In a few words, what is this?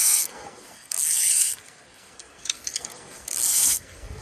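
fly reel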